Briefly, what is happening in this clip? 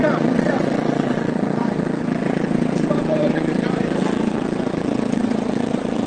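KTM 300 two-stroke dirt bike engine running at a steady idle, its pitch holding level.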